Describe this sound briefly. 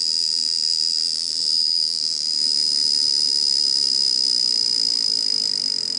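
Vintage Sekonda mechanical alarm wristwatch going off.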